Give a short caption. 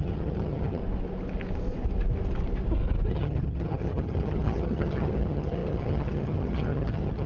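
Steady low rumble of wind on an outdoor microphone, with faint voices murmuring underneath.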